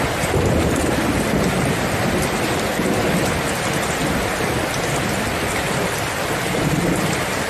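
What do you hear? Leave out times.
Steady rain falling.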